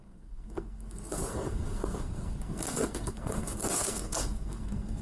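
Folding-knife blade slitting and tearing plastic shrink-wrap film on a box, the film crinkling with rapid small crackles and ticks, and one sharp click near the end.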